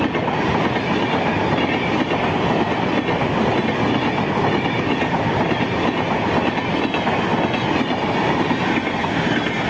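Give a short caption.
Indian Railways express train passing through a station at speed.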